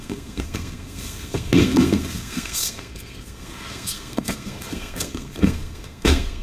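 Two grapplers scrambling on a foam grappling mat: bodies, hands and knees shuffling and sliding on the mat, with a few sudden thumps of bodies landing, the loudest about one and a half seconds in and near the end.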